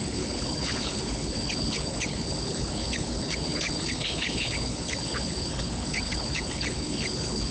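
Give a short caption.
Insects trilling steadily at two high pitches.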